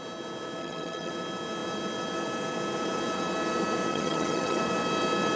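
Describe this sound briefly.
Aircraft engine noise in flight.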